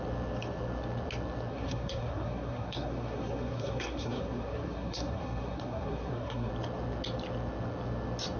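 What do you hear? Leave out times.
Close-miked eating of a king crab and corn seafood boil: chewing and mouth sounds.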